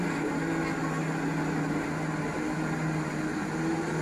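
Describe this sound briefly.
High-powered countertop blender running, blending a coconut milkshake.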